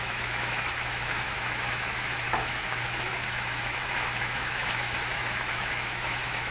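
Longaniza sausage and mushrooms sizzling in a nonstick frying pan while being stirred with a plastic spatula, a steady even hiss with a low hum underneath. One light tap of the spatula about two and a half seconds in.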